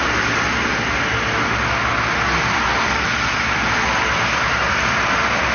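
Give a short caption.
Model trains running on plastic roadbed track: a steady whir of several powered diesel locomotive motors and the wheels of their cars rolling over the rails.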